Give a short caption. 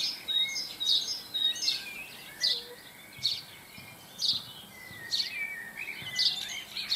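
Garden birds chirping and twittering, faint.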